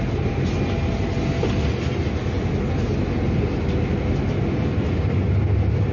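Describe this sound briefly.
Cabin noise inside a moving road vehicle.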